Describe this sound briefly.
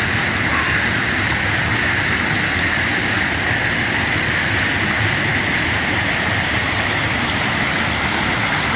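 River water rushing steadily over stones and a low weir.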